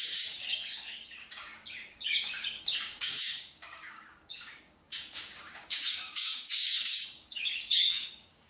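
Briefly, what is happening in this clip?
Budgerigars chattering: a fast, continuous warble of chirps and squawks, the courtship chatter of budgies in breeding condition.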